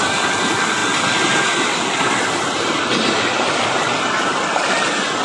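A shallow rocky stream running over stones, giving a steady hiss of flowing water.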